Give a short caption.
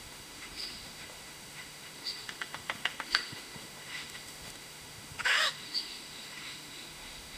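Acorn woodpeckers calling.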